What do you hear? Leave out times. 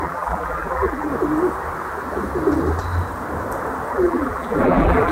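Domestic pigeons cooing over and over in the loft, many short gliding coos overlapping.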